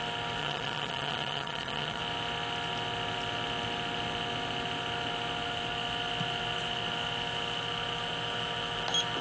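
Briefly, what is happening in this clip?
Small electric vacuum pump running with a steady, unchanging whine made of several fixed pitches, pulling a vacuum under a glass pour-over cone of coffee grounds during the bloom.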